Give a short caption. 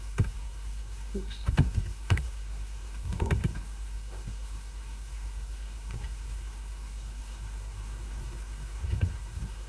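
Computer keyboard keystrokes and mouse clicks, a dozen or so sharp taps scattered irregularly, some in quick little clusters, over a steady low electrical hum.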